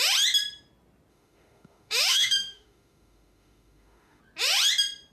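Alexandrine parrot giving three loud squawks about two seconds apart, each one short and rising in pitch.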